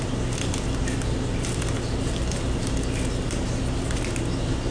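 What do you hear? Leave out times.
Budgerigar pecking and nibbling at a cloth sock and stepping on a wooden floor: scattered small clicks and scratchy taps in short clusters, over a faint low steady hum.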